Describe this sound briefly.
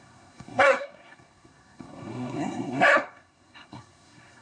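A dog barking at a stuffed penguin toy it wants.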